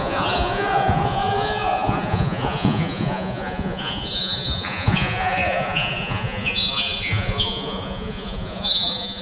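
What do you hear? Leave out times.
Indistinct voices echoing in a large gym.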